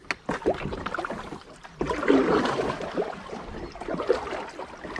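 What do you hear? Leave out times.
Kayak paddle strokes.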